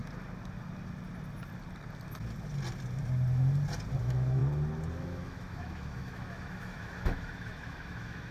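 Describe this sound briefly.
Vehicle engines running with a steady low rumble.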